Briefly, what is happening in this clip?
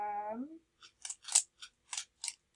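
Plastic speed cube's layers being turned fast in a solve.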